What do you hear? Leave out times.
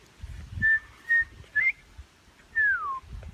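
A person whistling a repeated pattern.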